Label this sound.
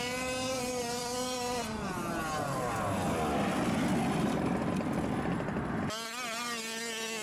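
RC car engine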